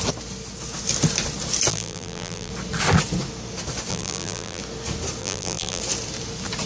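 Savannah monitor handling a mouse in its jaws on loose enclosure substrate: irregular knocks and scratchy rustles, the loudest about three seconds in, over a faint steady hum.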